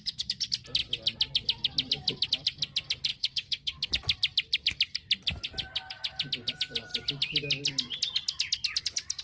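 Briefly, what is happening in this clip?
A prinia giving its rapid 'klik' call: a fast, unbroken run of sharp, dry clicks. A few short chirping notes are mixed in over the clicks.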